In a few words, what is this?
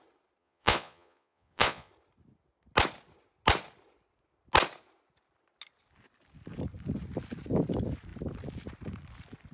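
pistol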